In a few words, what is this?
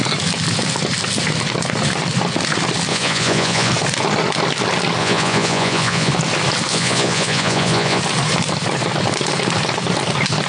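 campfire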